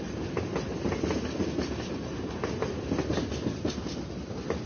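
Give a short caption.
A long train rolling past, its wheels clattering steadily over the rails with a constant rumble and many fine clicks, unbroken throughout.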